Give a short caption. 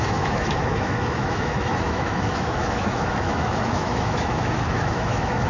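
Steady night-market background noise: a continuous low rumble with a dense haze of indistinct activity and a few faint ticks now and then.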